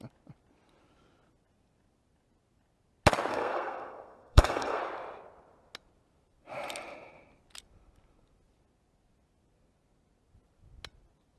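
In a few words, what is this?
pistol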